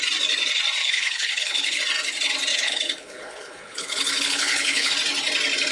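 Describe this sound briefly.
Bowl gouge cutting the inside of a wooden bowl spinning on a lathe: a steady hiss of shavings over the lathe's hum.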